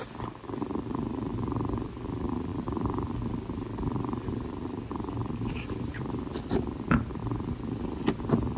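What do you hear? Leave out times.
Tabby kitten purring faintly and steadily while being stroked under the chin.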